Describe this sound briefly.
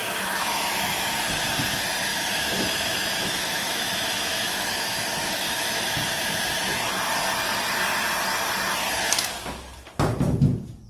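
Handheld Ozito electric heat gun blowing hot air onto a vinyl go-kart sticker to soften it, its fan and airflow making a steady even rush.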